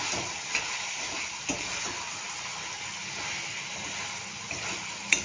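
Chicken pieces frying in a pan with a steady sizzle while a spatula stirs them, the chicken's own water almost cooked off. A handful of short sharp clicks, about five, come from the spatula striking the pan.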